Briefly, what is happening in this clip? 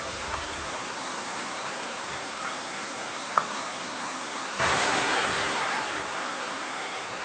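Mountain stream rushing over rocks, a steady hiss of water.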